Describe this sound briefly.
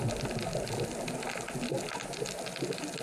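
Underwater ambience with scattered clicks and crackles.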